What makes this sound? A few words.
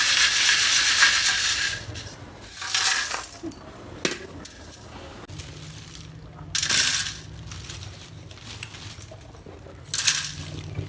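clay chips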